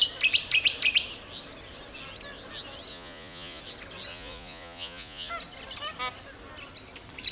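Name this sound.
birds and insects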